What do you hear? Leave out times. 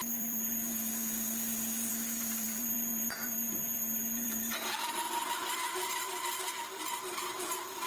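Makita hole saw turning in a milling machine spindle and cutting through a steel plate: steady machine hum with the grinding of the saw teeth in the metal.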